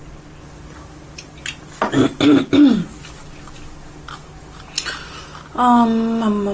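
A woman's voice: a short throat-clearing sound about two seconds in, then a long, steady hummed "mmm" starting near the end.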